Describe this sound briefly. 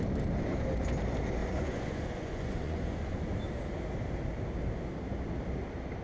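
City road traffic heard from a bicycle in the flow of traffic.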